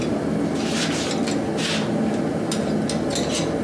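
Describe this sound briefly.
Scattered light metal clinks of blacksmith's tongs and an iron workpiece being handled, over a steady low machine hum.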